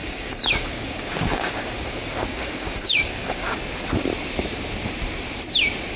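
A bird calling three times, each call a short high whistle falling steeply in pitch, about two and a half seconds apart. A few faint knocks fall between the calls.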